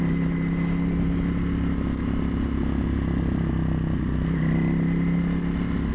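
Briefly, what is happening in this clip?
Ducati Panigale V4S's V4 engine running under way in traffic, its note rising and falling several times as the bike accelerates and eases off.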